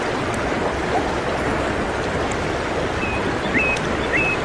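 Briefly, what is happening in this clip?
Steady running-water noise of a stream with a few short bird chirps and quick upward whistles.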